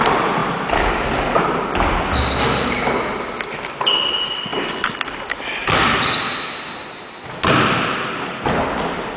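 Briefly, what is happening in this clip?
Basketball bouncing on a hardwood gym floor in irregular thuds, with short high-pitched squeaks from sneakers on the boards, echoing in the hall.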